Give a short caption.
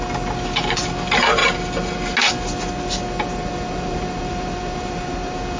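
Light handling knocks and taps of a wooden axe handle and a pencil against a wooden workbench: a short cluster of clicks.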